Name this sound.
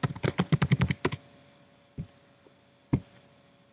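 keyboard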